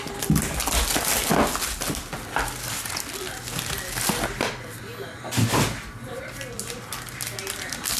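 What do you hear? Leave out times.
Foil trading-card pack crinkling and tearing open, with plastic wrapper rustling and handling knocks from the card box, in an irregular run of sharp crackles.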